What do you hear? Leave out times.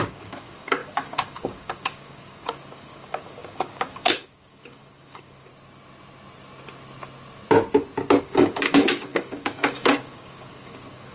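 Irregular plastic clicks, knocks and rattles as a Tchibo Cafissimo Mini capsule coffee machine and its removable water tank are handled, fitted and turned on the base, with two busier spells of clattering.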